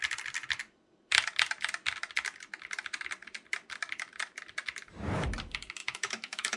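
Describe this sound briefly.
Fast continuous typing on a GK61 60% keyboard with spray-lubed Gateron optical silver switches and ABS keycaps: a dense stream of key clicks.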